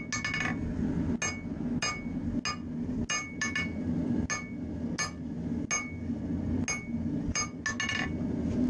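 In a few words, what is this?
hammer on anvil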